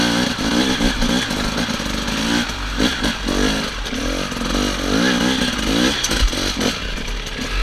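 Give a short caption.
Enduro dirt bike engine revving up and down in repeated short bursts as it is ridden over a rough forest trail, picked up close on a helmet camera, with knocks and rattles from the bike over the uneven ground.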